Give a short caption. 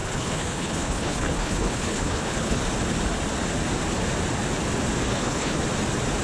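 River rapids: whitewater rushing and churning over rock ledges close by, a loud, steady roar of water.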